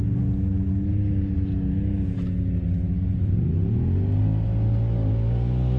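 Side-by-side UTV engine running steadily, then revving up about three and a half seconds in and easing off near the end as the machine drives through the flooded trail.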